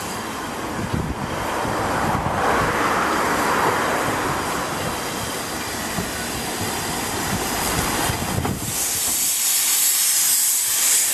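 The double Fairlie steam locomotive Merddin Emrys running slowly toward and past, with steam hissing from its cylinder drain cocks over a low rumble. Near the end the hiss turns loud and high as the locomotive draws alongside.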